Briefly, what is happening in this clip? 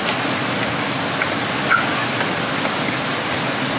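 Steady rush of a rocky stream flowing nearby.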